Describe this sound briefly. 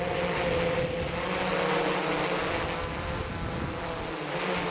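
Small camera drone's propellers buzzing steadily in flight, a constant hum with rough noise underneath.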